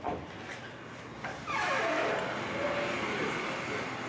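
A vehicle passing in the street: it swells quickly a little before halfway, with a sweeping pitch, then slowly fades. A single sharp knock comes just before it.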